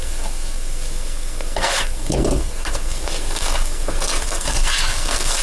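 Gloved hands handling a sealed cardboard trading-card box and tearing its plastic shrink wrap: a run of short rustles, crinkles and scrapes starting about one and a half seconds in, with a dull bump of the box shortly after.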